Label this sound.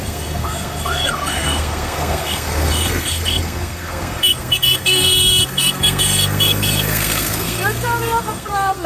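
tractor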